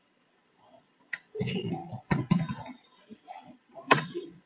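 Typing on a computer keyboard: a scattered run of keystroke clicks, the strongest a little after four seconds.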